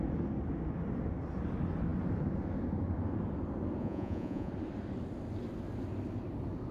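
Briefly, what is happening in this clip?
A Boeing 747-400's four jet engines at climb power just after takeoff, passing overhead and flying away. A loud, steady jet noise carries a faint whine that drops in pitch as the airliner passes.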